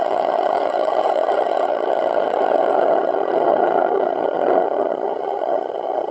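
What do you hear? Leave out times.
Sound decoder of a Lenz O gauge DB V100 (class 212) model diesel locomotive playing its diesel engine sound through the model's onboard speaker as the locomotive runs slowly along the track.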